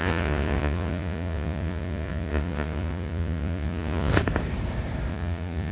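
Steady low hum and hiss of an old recording's background, with a few faint clicks scattered through it.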